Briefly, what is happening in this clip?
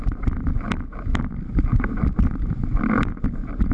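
Wind buffeting a rig-mounted action camera's microphone, with frequent sharp knocks and slaps from the windsurf board and rig working over chop at speed.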